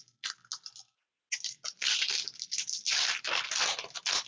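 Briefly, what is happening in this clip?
A stack of trading cards being handled and shuffled by hand.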